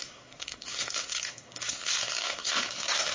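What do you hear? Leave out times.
A trading card pack's wrapper crinkling and being torn open by hand.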